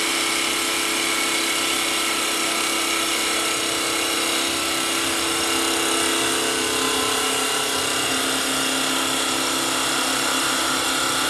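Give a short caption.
A Wisdom CNC WS-L1530-4S wood-turning and milling lathe running and turning wooden spindles. Its motors whine steadily over an even cutting noise.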